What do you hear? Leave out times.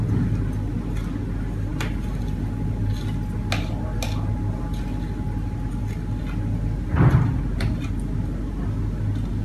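Sodium acetate powder being spooned from a plastic bag into a glass beaker on a scale: small scattered clicks of the spatula against the glass and bag.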